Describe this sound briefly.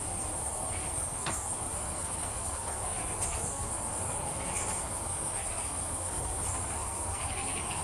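Outdoor insect chorus: a steady, high-pitched trill that runs on without a break.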